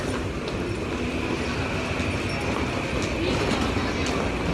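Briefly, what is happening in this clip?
Busy train-station ambience.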